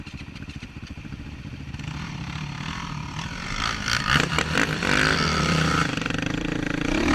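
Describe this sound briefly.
Sport ATV engine running at low revs.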